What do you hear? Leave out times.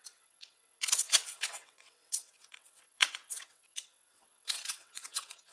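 Small screwdriver and laptop hinge parts being worked by hand while fitting new display hinges: irregular clusters of short scratchy clicks and rasps with brief pauses between.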